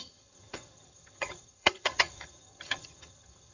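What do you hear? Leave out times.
Click-type torque wrench on wheel lug nuts, giving about ten sharp single clicks at irregular intervals as each nut reaches the set torque.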